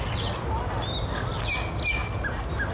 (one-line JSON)
{"title": "An den Knabenhäusern, Berlin, Germany - Riverside path, evening sounds in the gravel", "date": "2012-04-28 19:58:00", "description": "Passing walkers, joggers and cyclists on gravel", "latitude": "52.50", "longitude": "13.48", "altitude": "29", "timezone": "Europe/Berlin"}